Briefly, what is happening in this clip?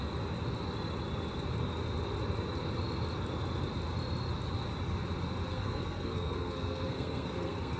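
Grasshoppers stridulating in a fast, even run of high pulses, over a steady low rumble.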